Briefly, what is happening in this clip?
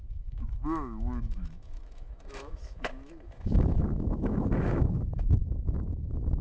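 Girls' voices laughing and squealing over a loud low rumble.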